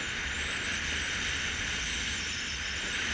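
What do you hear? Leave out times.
Motorcycle riding at a steady cruise.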